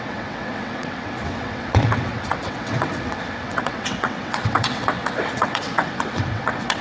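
Table tennis ball in play: a serve about one and a half seconds in, the loudest single click, then a long rally with the celluloid-type ball clicking sharply off bats and table in quick alternation, dominated by heavy topspin exchanges.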